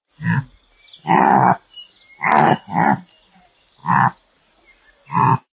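An antelope calling: six short calls over about five seconds, the second one the longest.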